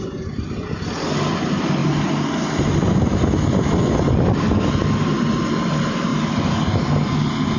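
Engine of a 2.0 m³ self-loading mobile concrete mixer running steadily, growing louder about half a second in.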